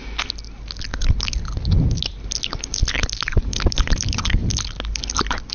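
Close-miked ASMR mouth sounds: a rapid, irregular run of clicks and smacks from the lips and tongue.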